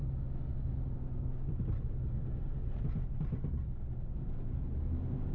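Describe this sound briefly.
Heavy rigid truck's diesel engine and road noise, heard from inside the cab while driving. There is a steady low rumble, and the engine note shifts a few times as the truck changes speed.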